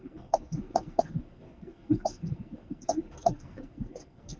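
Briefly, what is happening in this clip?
Typing on a computer keyboard.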